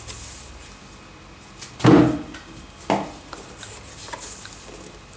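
Hands handling the crochet work in thick yarn: faint rubbing and small ticks, with a loud thump about one and a half seconds in and a softer one about a second later.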